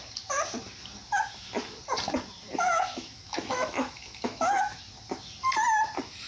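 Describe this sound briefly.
Newborn puppies squeaking and whimpering while nursing.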